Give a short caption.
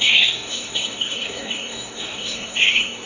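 Budgerigar chirping and chattering, a pet budgie calling back to recorded budgie flock calls played from a laptop. The chirping is continuous.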